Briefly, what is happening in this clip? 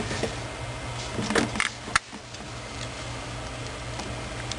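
Handling noises as a spark plug boot on its ignition wire is worked onto the spark plug in an engine bay: scattered small clicks and knocks of rubber, wire and plastic parts, over a steady low hum.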